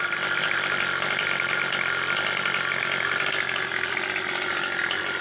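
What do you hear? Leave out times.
49cc two-stroke pocket-bike engine on a motorized bicycle, running steadily at idle, its pitch drifting slightly up and down.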